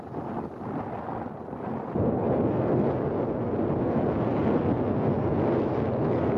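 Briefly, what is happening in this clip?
Wind buffeting the microphone of a moving camera.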